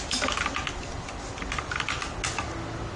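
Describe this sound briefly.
Computer keyboard typing in short runs of keystrokes.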